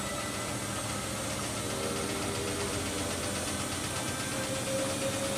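Siemens Siwamat IQ 716 and Bosch Aquasensor WFP3231 front-loading washing machines running side by side: a steady motor hum and drum noise, with a motor whine that grows stronger in the last second or two.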